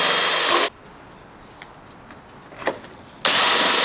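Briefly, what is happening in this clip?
Cordless drill boring holes through a car's sheet-metal A pillar.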